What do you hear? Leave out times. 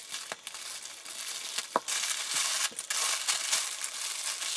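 Plastic packaging crinkling under handling.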